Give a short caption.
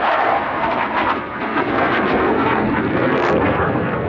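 Saab JAS-39C Gripen fighter jet flying past, its Volvo RM12 afterburning turbofan making loud rushing jet noise with a ragged crackle.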